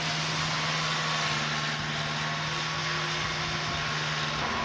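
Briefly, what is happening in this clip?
Heavy vehicle or machinery engine running steadily, a constant hum with a humming drone.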